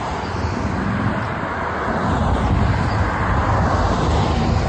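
Road traffic on a multi-lane street: cars driving past with steady tyre and engine noise, a little louder from about two seconds in.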